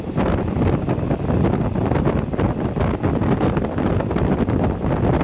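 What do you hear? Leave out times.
Wind rushing and buffeting the microphone at the open doorway of a moving passenger train, over the train's steady running noise.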